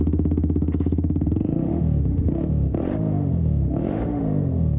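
Yamaha MT15's single-cylinder engine idling through an aftermarket carbon-look Akrapovič silencer held by hand on its full-system bend pipe. From about two seconds in it is revved in several quick throttle blips, the pitch rising and falling with each.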